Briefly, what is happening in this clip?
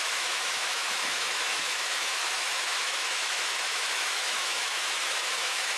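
Steady, even rushing of running water, as from a mountain torrent, with no other sound standing out.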